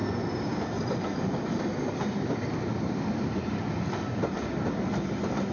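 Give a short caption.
Hastings Class 202 'Thumper' diesel-electric multiple unit pulling away and running past, its English Electric diesel engine thumping under load over the clatter of the wheels on the rails.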